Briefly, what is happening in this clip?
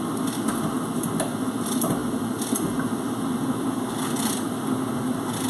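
Knife cutting a green vegetable held in the hand, a few faint scattered clicks and snaps, over a steady low hum.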